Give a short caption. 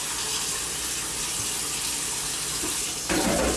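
Kitchen faucet running steadily into a stainless-steel sink, with a couple of brief clatters of dishes.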